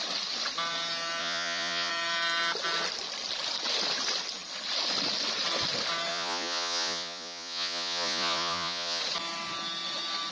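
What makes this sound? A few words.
fish stunner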